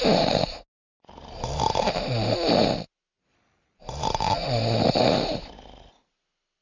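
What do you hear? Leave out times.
A person snoring.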